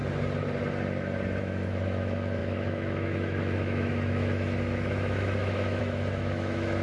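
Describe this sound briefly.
Diesel engines of a mussel-farm work boat running steadily under way, a constant hum holding several tones at once.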